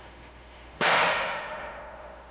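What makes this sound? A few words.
revolver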